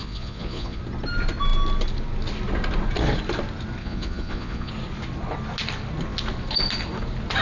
金倫門市, Jinlun, Taimali Township - Small village
At the convenience store, Garbage truck, Bird call, Small village
Binaural recordings, Sony PCM D100+ Soundman OKM II
Taitung County, Taiwan